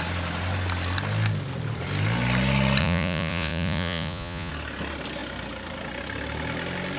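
Rock-crawling buggy's engine revving up and easing off as it climbs over boulders, with a strong rise about a third of the way in and another near the end. A few sharp clicks come through in the middle.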